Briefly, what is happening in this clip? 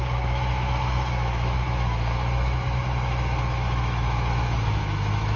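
Diesel engines of a dump truck and a small crawler bulldozer running, the engine note rising and falling as they work.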